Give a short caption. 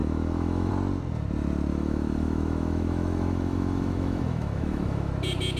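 Exhaust of a 2024 Jawa 350's single-cylinder engine running with its dB killer removed, heard from the saddle while riding. The revs climb and fall back several times.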